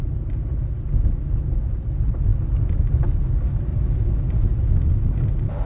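Car driving on a gravel road: a steady low rumble of tyres on the gravel and the engine. Near the end a brighter hiss joins in.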